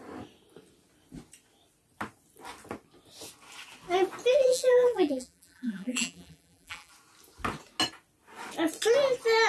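Metal cutlery clinking and scraping on a ceramic dinner plate as someone eats, in a run of separate sharp clinks. A child's voice comes in twice between them.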